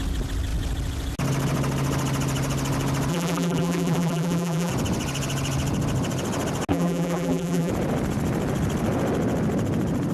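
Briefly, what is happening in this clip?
Helicopter rotor and engine noise heard from aboard the aircraft: a steady, loud drone with a low hum.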